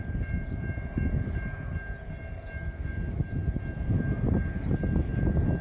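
Coal hopper wagons rolling past at low speed: a low rumble and clatter of wheels and couplings, with a steady high-pitched squeal of wheels grinding on the curve.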